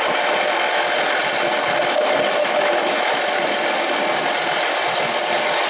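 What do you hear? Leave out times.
Wood lathe running while a hand-held turning chisel cuts into a spinning guava-root blank, a steady scraping of steel on wood over the lathe's motor.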